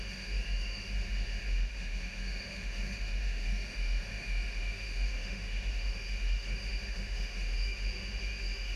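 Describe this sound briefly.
Can-Am Commander side-by-side UTV driving steadily, heard from the driver's seat: engine and drivetrain running under a heavy low rumble, with no letting up.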